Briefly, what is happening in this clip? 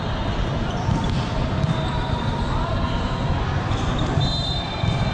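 Hall din of indoor volleyball on many courts: a steady wash of balls being struck and bouncing, mixed with players' voices and echoing in the big hall.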